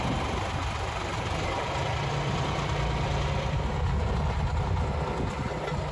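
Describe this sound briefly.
Engine of a John Deere backhoe loader running, its level rising and falling as the operator works the loader and moves the machine, with a few sharper peaks along the way.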